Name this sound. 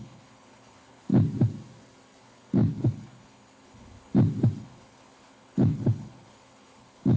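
thuds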